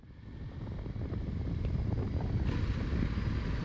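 Motorcycle engine running at low road speed under a dense low rumble of wind on the microphone. The sound fades up from silence over the first second.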